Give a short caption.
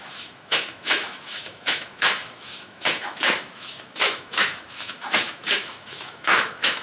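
A deck of oracle cards being shuffled by hand.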